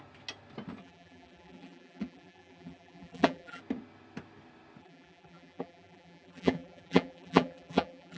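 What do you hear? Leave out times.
Kitchen knife chopping green pepper on a wooden cutting board: sharp single knocks, a few scattered ones first.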